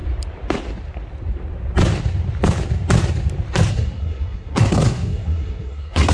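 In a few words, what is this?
fireworks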